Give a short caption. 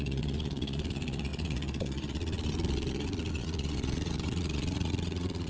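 Engines of small motorized fishing boats running steadily, a low drone with several overlapping tones.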